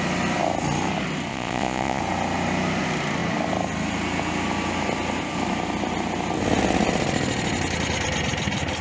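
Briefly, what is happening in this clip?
Honeywell (Generac-built) home standby generator engine started in manual mode.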